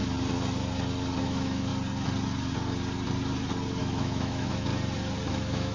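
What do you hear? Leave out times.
Single-cylinder four-stroke engine of a tracked remote-control lawn mower running steadily under load while it cuts tall dry grass.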